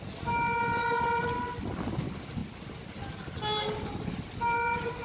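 ALCO diesel locomotive's horn sounding one long blast, then two short blasts in quick succession near the end, over the steady running rumble of the train.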